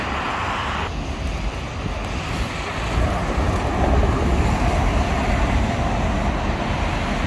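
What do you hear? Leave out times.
City street traffic.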